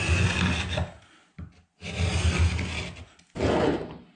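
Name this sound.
grout scraping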